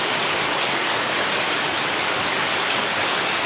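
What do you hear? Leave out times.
Heavy rain falling steadily: a dense, even hiss with many scattered sharper drop hits.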